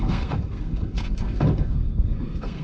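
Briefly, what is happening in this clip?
Wind rumbling on the microphone.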